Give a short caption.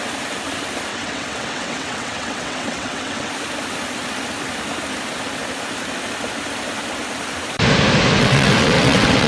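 Falling water from a series of waterfall shots.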